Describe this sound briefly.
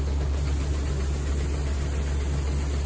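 Steady running of grain-handling machinery, a tractor-driven auger and conveyor elevating wheat into a bin, with a constant low engine hum.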